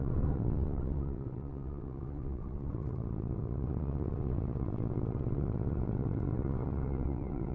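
Kawasaki VN800 Drifter's V-twin engine running under way, a steady low rumble that eases slightly about one and a half seconds in and then picks up again.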